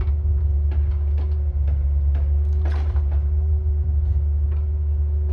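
Mini excavator engine running steadily with a low hum, with scattered knocks and clicks as the bucket works at the boards of a wooden coop frame. A longer, rougher scrape or creak comes about two and a half seconds in.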